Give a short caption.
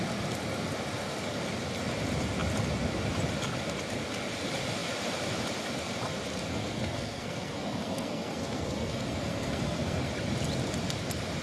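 Steady roar of wind buffeting the microphone over the wash of surf, with the low rumble rising and falling. Under it, dogs' paws splash and scrape as they dig in wet sand and shallow water.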